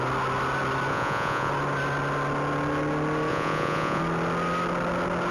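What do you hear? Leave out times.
Car engine heard from inside the cabin under hard acceleration on a race track, its revs climbing slowly in one long pull.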